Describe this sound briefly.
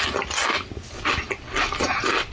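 A mouthful of ridged potato chips (Flamin' Hot Cheddar and Sour Cream Ruffles) being chewed with the mouth closed.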